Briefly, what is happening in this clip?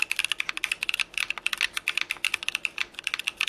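Geonworks Frog mechanical keyboard with lubed Gazzew Boba U4T tactile switches in an aluminium plate, no foam or dampening, and CRP keycaps.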